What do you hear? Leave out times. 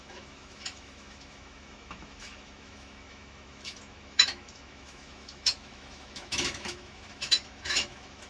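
A kitten pawing and pushing at a plastic cat flap: irregular clicks, taps and rattles of the flap.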